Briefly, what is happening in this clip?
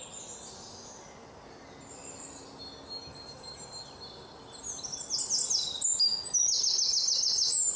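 Songbird singing: three loud spells of rapid, high repeated notes.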